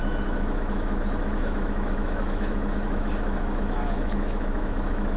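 Mercedes-Benz Citaro Facelift city bus standing still with its engine idling, a steady, even engine hum.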